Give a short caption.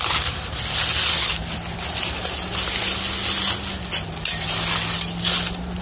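Rustling and crackling of brush and debris with scattered sharp metallic clinks and rattles, as a Duke 330 body-grip trap and its chain are handled and untangled.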